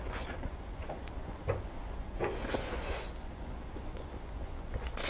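A person slurping spicy Korean instant noodles off a fork: three short slurps, the longest in the middle and the loudest near the end, with small wet mouth clicks between.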